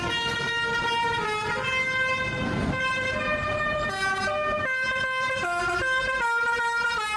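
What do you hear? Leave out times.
A heavy vehicle's engine runs.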